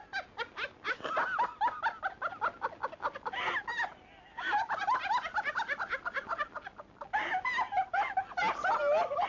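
A woman's loud, cackling laughter in rapid high bursts, shrill and bird-like, broken by two short pauses.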